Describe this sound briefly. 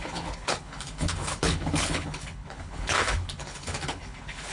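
Foil-wrapped trading card packs and cardboard box filler handled by hand: scattered crinkling and rustling with light taps as the packs are pulled from the box and laid on the table.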